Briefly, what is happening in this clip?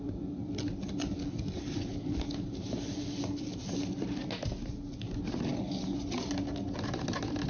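A cardboard gaming-mouse box being torn and pried open by hand: tabs and flaps pulled apart with scattered clicks and paper scraping.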